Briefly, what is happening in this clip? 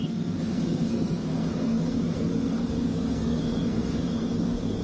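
Steady low hum of street noise with vehicle horns tooting briefly several times.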